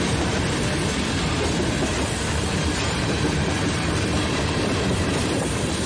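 BNSF freight train's covered hoppers and tank cars rolling past close by: steady, loud noise of steel wheels running on the rails.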